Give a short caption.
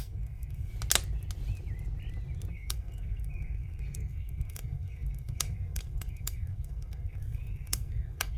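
Irregular sharp clicks and crackles over a steady low rumble, from gloved hands handling and pressing raw chicken pieces into breadcrumbs on a plate.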